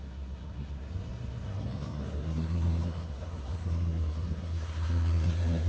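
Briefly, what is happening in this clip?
Jeep Grand Cherokee's engine pulling hard as it ploughs through deep puddle water.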